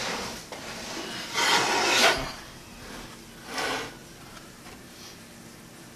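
Plywood plenum box scraping and rubbing on a plywood workbench as it is shifted and tipped onto its side: a loud scrape ending in a knock about two seconds in, and a shorter scrape about four seconds in.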